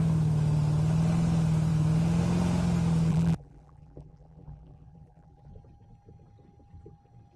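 Pickup truck engine running hard under load, with water spraying and churning as the truck drives through deep water. Almost three and a half seconds in it stops abruptly, leaving a much quieter stretch with a faint steady high tone and small splashes.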